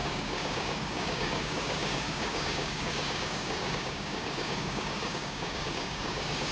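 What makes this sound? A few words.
freight train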